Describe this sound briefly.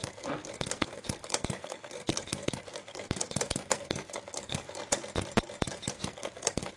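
Scale model Little York hit-and-miss gas engine, built from the Schaefer casting kit, running: a fast, steady clatter of small mechanical clicks, with louder knocks at irregular intervals.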